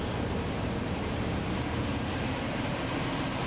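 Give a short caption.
1996 GMC Sierra 1500's 5.7-litre V8 idling steadily.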